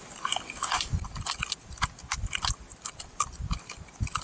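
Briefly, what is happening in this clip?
Typing on a computer keyboard.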